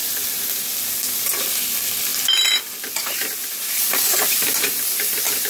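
Boiled potatoes and ground spices being stirred and fried in a little hot oil in an aluminium kadhai: a low sizzle with repeated scraping strokes of the spatula against the pan. About two seconds in comes one brief, loud metallic clang.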